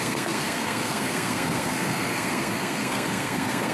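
Steady, even background hiss with a few faint ticks and no distinct event.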